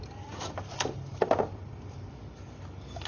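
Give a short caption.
Small steel parts and hand tools being handled: a few light metallic clinks and knocks in three short clusters.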